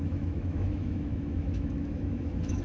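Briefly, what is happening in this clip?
Caterpillar 320D excavator's diesel engine running steadily, heard from inside the cab.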